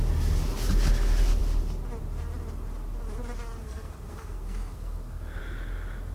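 An insect buzzing, like a fly, loudest for a moment about five seconds in, over a steady low rumble.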